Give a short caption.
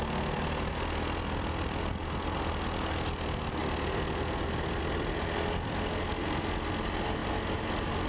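Four-stroke racing kart engine heard from on board at race pace, its pitch rising through the straights and falling as it slows for corners, over and over.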